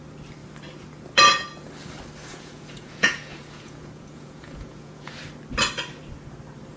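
Sharp clinks and taps at a baby's high chair tray: one loud clink with a short ringing tone about a second in, a smaller tap about two seconds later and a couple more near the end.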